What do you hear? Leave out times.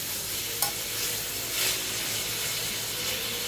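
Minced pork with onion, carrot and tomato sizzling in a stainless steel pot as a metal spoon stirs it, the spoon clinking against the pot now and then.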